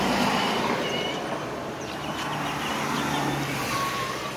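Road traffic on a highway passing by: a steady rush of vehicle noise that swells near the start and again about three and a half seconds in.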